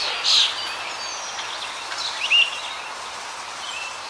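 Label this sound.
birds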